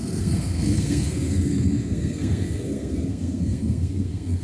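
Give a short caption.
Freight train's autorack cars rolling past: a continuous low rumble of steel wheels on rail.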